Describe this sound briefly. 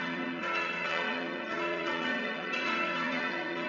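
Full peal of four church bells ringing together, their strokes overlapping in a continuous, irregular stream of long ringing tones.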